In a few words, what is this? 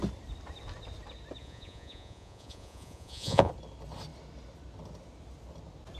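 3D printer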